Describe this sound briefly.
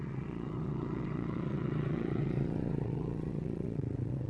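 A motor vehicle's engine passing.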